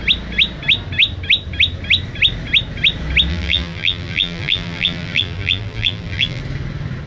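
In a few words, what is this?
tailorbird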